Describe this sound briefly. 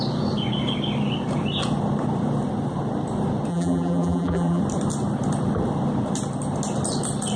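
A screwdriver working the screws of a wall fan's motor housing as the motor is opened.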